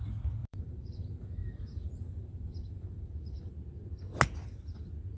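A single sharp crack of a golf club striking a black Volvik Vivid golf ball on a tee shot, about four seconds in and the loudest thing heard, over a steady low rumble of wind with faint bird chirps about once a second.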